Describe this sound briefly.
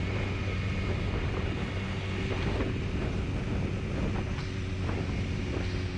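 BMW S1000RR's inline-four engine running steadily under way, its pitch shifting a few times as the revs change, with wind noise on the microphone.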